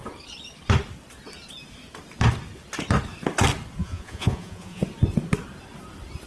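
Basketball bouncing on hard ground: about ten sharp thuds at uneven intervals, the loudest around two and a half and three and a half seconds in.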